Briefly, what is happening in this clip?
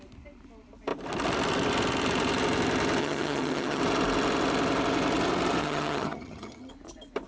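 Domestic sewing machine free-motion quilting with a darning foot and dropped feed dogs.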